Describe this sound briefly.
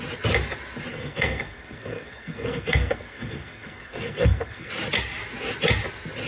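Kitchen knife slicing an onion on a wooden cutting board.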